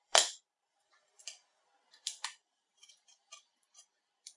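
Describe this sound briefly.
Metal pry tool prying and scraping at a Nokia Lumia 930 phone frame: a string of sharp clicks and small snaps.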